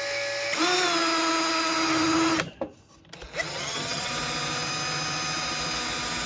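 Black & Decker cordless drill with a 5.5 mm bit boring a blind hinge hole into the glassed edge of a plywood hatch lid. It is a steady motor whine that climbs in pitch about half a second in. It stops near the middle and starts again a second later.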